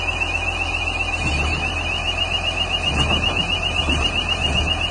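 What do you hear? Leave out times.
Travel warning alarm of an EvoQuip Colt 600 tracked screening plant sounding continuously, a high-pitched fast-pulsing tone, as the machine tracks down off a lowbed trailer.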